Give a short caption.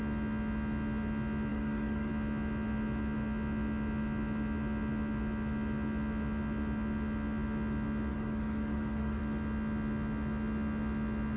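Airbus A320 in flight, heard from inside the cabin: the engines and rushing air make a loud, steady drone with a strong low hum and several faint steady whines above it.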